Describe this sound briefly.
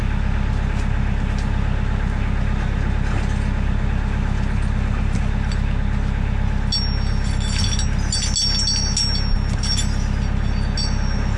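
A diesel tractor engine idling steadily in the background.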